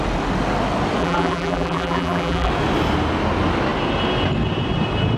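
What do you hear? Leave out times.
Steady rumble of city traffic and road noise heard from a moving bus.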